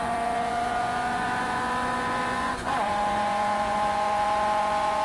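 Galloway Sports 1300 clubman racing car engine pulling hard, its revs climbing slowly. About two and a half seconds in comes a quick gear change, a short dip in the note, and then the engine pulls steadily again.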